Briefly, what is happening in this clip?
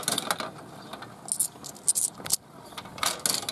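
Coins clicking and rattling as they are handled and fed into a kiddie ride's coin slot, in quick irregular clicks and small knocks.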